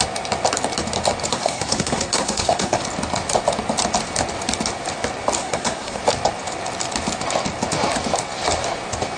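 Computer keyboard being typed on: quick, irregular key clicks that thin out near the end.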